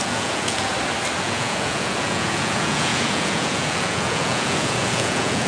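Steady rushing background noise, with a few faint brief clicks near the start.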